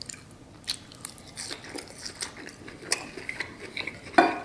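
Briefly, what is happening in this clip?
Chewing of steak and salad close to the microphone, with a steak knife and fork clicking and scraping on a plate as the steak is cut; irregular sharp clicks throughout.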